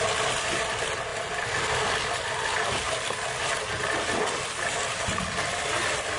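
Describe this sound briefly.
Electric sheep-shearing handpiece running with a constant hum as it clips through a sheep's fleece.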